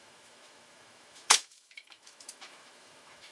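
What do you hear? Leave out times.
Air-gun shots striking plastic and ceramic Halloween ornaments.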